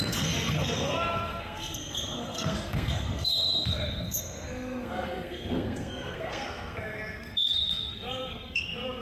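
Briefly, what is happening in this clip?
A basketball bouncing on a hardwood gym floor during play, with voices of players and spectators shouting and chattering in an echoing gym.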